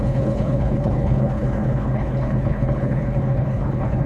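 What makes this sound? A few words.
bus engine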